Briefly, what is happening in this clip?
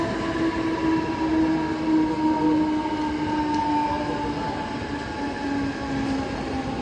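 Mumbai suburban electric multiple-unit local train passing close by: the wheels rumble on the rails under a whine from the traction motors that falls slowly and steadily in pitch.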